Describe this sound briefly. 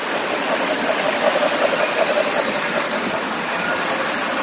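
O-gauge model trains running on three-rail metal track: a steady rolling rush of wheels and motors with a faint hum.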